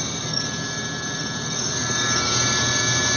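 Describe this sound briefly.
GM Workhorse chassis' hydraulic parking brake assist pump motor.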